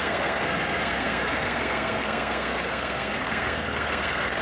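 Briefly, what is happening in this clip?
Tractor engine running steadily while its front-end loader carries a round hay bale to the truck bed and sets it down.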